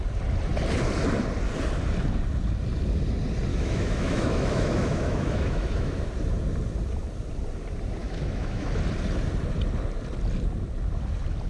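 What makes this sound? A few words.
ocean waves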